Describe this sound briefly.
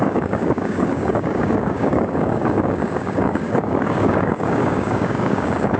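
Wind rushing over the microphone of a moving motorcycle, with the bike's engine running underneath.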